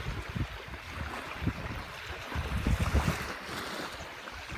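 Wind buffeting the microphone in irregular gusts over the steady wash of small waves on the shoreline.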